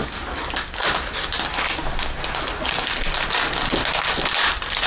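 Plastic snack wrapper crinkling and crackling in irregular sharp crackles as it is handled and pulled open by hand.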